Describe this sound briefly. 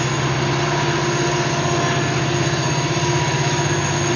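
Loaded coal hopper cars rolling steadily past on the upgrade. The steel wheels squeal against the rails in several steady high tones over a continuous low rumble.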